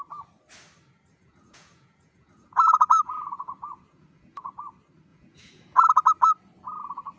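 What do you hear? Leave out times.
Local zebra dove (perkutut) cooing.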